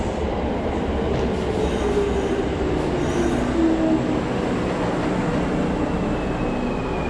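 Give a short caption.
Electric train running beside an underground station platform: a steady rumble of wheels and motors.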